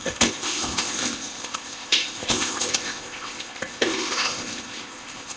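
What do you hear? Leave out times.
Steel ladle stirring a thick chickpea-and-chicken curry, freshly thickened with mashed potato, in an aluminium pot. Irregular scrapes and knocks of the ladle against the pot sound over a steady sizzle of the gravy cooking on the stove.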